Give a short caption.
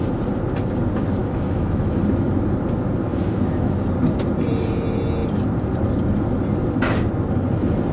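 Series 85 diesel railcar running slowly with a steady low rumble from its engine and running gear, heard from the driver's cab.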